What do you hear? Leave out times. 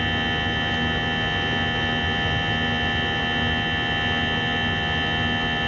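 Airbus A321's CFM56-5B turbofan at takeoff thrust in the initial climb, heard inside the cabin beside the engine: a steady buzzsaw drone of many stacked tones, the sound of the fan blade tips running supersonic.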